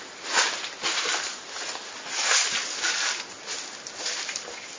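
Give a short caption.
A small dog chewing a hard treat, with irregular crunches and clicks, mixed with the rustle of a handheld camera being moved about.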